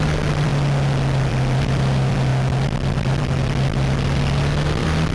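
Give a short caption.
Yamaha FZR1000's inline-four engine heard from onboard at racing speed, with heavy wind rush.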